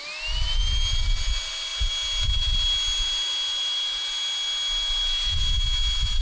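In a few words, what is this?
electric motor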